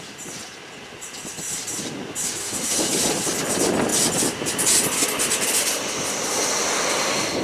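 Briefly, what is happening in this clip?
Mermec TIPO4 track-measuring vehicle passing close by at speed, wheels running on the rails with a rapid clatter. It swells as the vehicle approaches, is loudest as it passes.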